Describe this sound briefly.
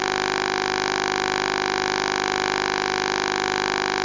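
A loud, steady hum made of many fixed tones at once, unchanging throughout.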